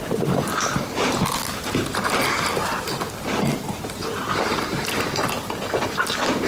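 A person chewing and biting into a chicken, mushroom and cheese calzone, with faint mouth sounds and one louder bite about three and a half seconds in.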